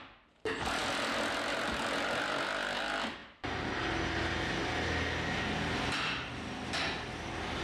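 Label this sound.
impact wrench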